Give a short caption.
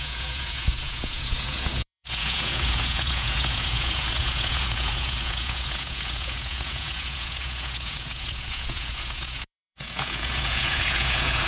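Washed chicken pieces sizzling in hot cooking oil in a nonstick wok.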